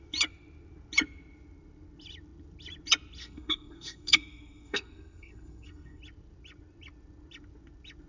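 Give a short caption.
Downy peregrine falcon chick begging at a feeding.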